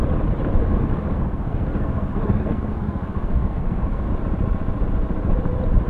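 Bajaj Pulsar NS 200's single-cylinder engine running steadily and fairly quietly as the motorcycle rides along a dirt road, heard from the rider's seat.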